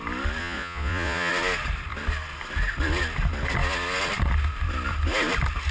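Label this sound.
dirt bike engine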